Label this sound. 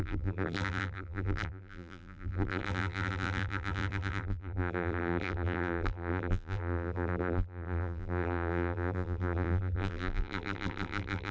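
paintball marker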